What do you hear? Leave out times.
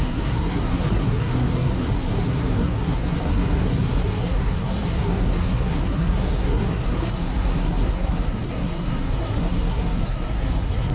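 Steady low drone of a truck's engine and tyres on the highway, heard inside the cab.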